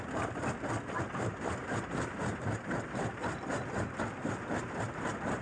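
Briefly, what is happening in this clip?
Jaw crusher running with stone blocks in its chamber, the jaw working in a steady rhythmic beat as the rock is cracked and ground.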